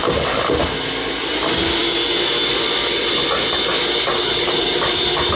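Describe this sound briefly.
Electric hand mixer running steadily in a bowl, its beaters rattling as they break up cream cheese in beaten eggs.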